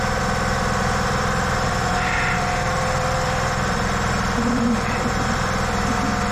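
A machine runs steadily in the background with an even low pulsing drone. Faint metal clinks come about two and four and a half seconds in as a heavy steel planetary ring-gear drum is handled at the tractor's front hub.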